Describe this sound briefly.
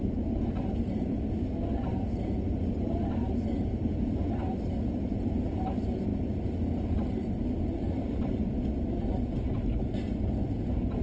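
Steady low rumble of a car driving on a snow-covered road, heard inside the cabin: engine drone mixed with tyre and wind noise, with a few faint ticks scattered through.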